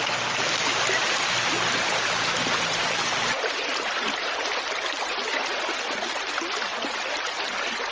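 Shallow river running over stones: a steady rush of flowing water. The rush turns duller about three and a half seconds in and brighter again near the end.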